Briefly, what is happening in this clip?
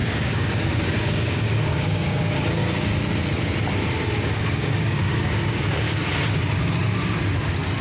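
Auto-rickshaw engine running steadily while the rickshaw drives along, heard from the open passenger seat.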